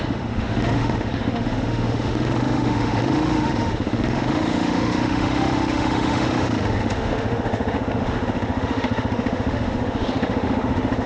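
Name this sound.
ATV engine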